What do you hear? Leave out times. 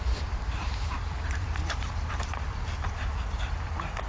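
Dog leaping at and tugging a tyre hung on a rope: a string of irregular knocks and clicks from the tyre and rope, with the dog's whimpers, over a low steady rumble.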